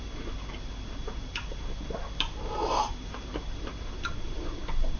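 A quiet room with a few faint, scattered clicks and a short soft rustle about three seconds in.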